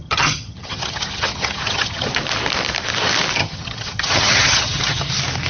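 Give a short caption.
Crinkling, rustling handling noise as papers and the nylon lining of a soft rifle case are handled.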